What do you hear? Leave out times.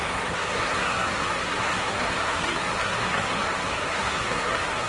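Truck engine idling steadily.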